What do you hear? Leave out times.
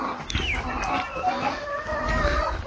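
Domestic chickens clucking faintly, a scatter of short calls through the whole stretch, with a few higher chirps mixed in.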